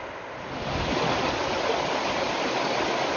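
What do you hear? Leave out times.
Rushing water of a stream's whitewater rapids, a steady loud rush.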